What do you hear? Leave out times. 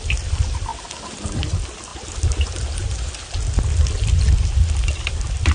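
Pork sizzling on a hot soapstone griddle, a fine steady crackle.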